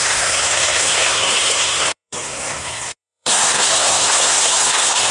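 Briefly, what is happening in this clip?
Water splashing steadily down a small rock waterfall into a garden pond.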